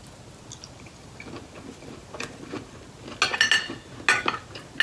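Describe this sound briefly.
Close-up chewing and mouth sounds of someone eating, with scattered clicks of a fork on a plate.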